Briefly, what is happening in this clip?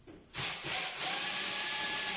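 Cordless drill driving out a mounting screw from a vanity light fixture.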